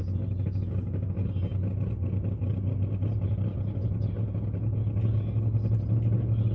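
Engine running steadily at an even low pitch, with no revving, growing a little louder near the end.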